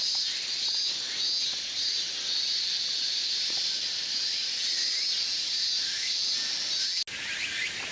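Chorus of late-summer insects: a shrill, high buzz pulsing about twice a second. After a cut near the end it changes to a busier, chirping texture.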